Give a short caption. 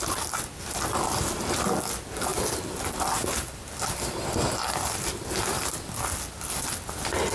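Thick cornbread batter of coarse home-ground parched corn meal being stirred and worked in a glass mixing bowl: faint, irregular strokes of stirring and scraping. The batter is still stiff, the meal slowly absorbing water that was just added.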